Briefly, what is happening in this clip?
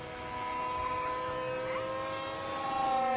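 Electric motor and propeller of an Osborne Platter control-line model plane, running with a steady buzzing whine as it circles.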